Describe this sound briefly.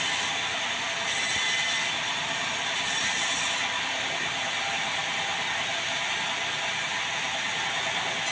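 Sawmill band saw running steadily as the log carriage moves a hollow, rotten-cored log through the blade to saw off a board.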